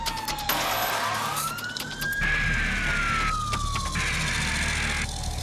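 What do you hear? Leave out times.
A wailing siren sweeping slowly up and down in pitch.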